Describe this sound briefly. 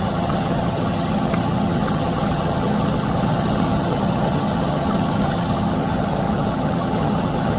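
Aoyue hot air rework station blowing heated air through its nozzle onto a MOSFET while the solder paste under it reflows: a steady hum with an even rush of air.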